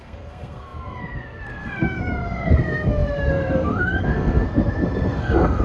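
A siren wailing: its pitch falls slowly, sweeps sharply up about two-thirds of the way through, holds, then falls again. Wind rushes and buffets on the microphone throughout, louder near the end.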